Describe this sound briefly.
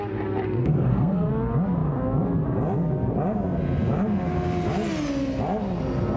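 Racing motorcycle engines at high revs.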